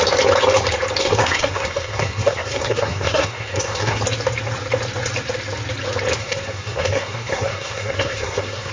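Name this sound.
faucet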